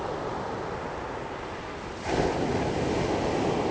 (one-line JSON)
{"title": "Qianzhouzi, Tamsui Dist., 新北市 - Sound of the waves", "date": "2017-01-04 15:29:00", "description": "On the beach, Sound of the waves\nZoom H2n MS+XY", "latitude": "25.22", "longitude": "121.44", "altitude": "3", "timezone": "GMT+1"}